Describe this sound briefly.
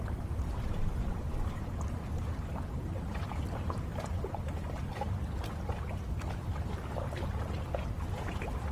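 Choppy lagoon water lapping and splashing against a concrete slipway, many small irregular splashes over a steady low rumble of wind on the microphone.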